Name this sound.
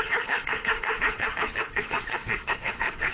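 laughter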